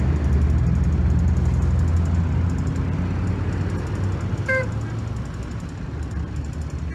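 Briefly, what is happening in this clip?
Road traffic at a busy intersection: vehicle engines running and idling in a steady low rumble.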